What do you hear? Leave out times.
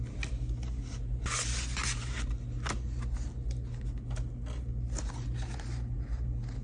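A thin acrylic (Plexiglas) sheet and cardstock being handled.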